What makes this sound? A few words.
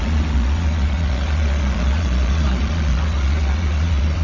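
boat engine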